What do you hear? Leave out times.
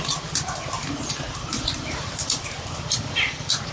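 Crispy fried raw-banana chips being snapped by hand and bitten: a string of sharp, irregular crunches and cracks, over a low steady hum.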